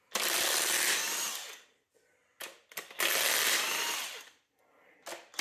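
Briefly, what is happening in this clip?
Cordless DeWalt impact wrench hammering loose the cylinder-head bolts of a Toyota 4A-C engine, one bolt after another.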